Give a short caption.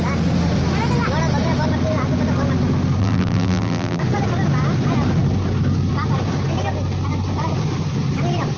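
Bus engine running steadily as heard from inside the moving bus.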